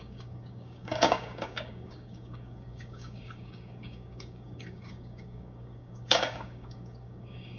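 Cooked black mussel shells handled by hand: faint clicks as a shell is pried apart, with two short, louder crackling scrapes about a second in and near the end.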